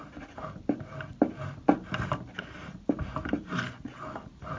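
Hand-turned replica of an Elias Howe shuttle sewing machine stitching through leather: irregular mechanical clicks and light knocks from the needle bar and shuttle, roughly one to two a second.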